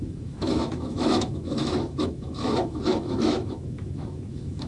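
Plastic snow shovel scraping snow off brick pavers in a quick run of strokes, about two a second, stopping about four seconds in.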